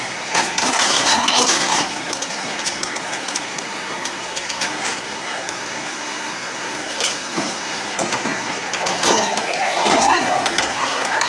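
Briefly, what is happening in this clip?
Metal parts and tools clinking and knocking in quick, irregular strikes as a crew reassembles a 1951 Jeep by hand, over crowd chatter.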